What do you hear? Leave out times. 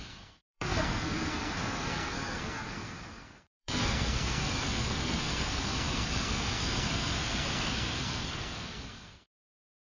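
Fast, muddy river rushing through rapids and over a weir, a steady loud hiss of water.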